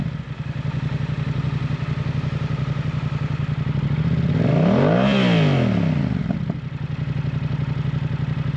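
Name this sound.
motorcycle engine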